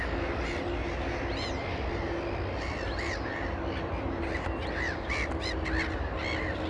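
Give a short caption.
Black-headed gulls calling: many short, harsh calls overlapping without pause, over a faint steady low hum.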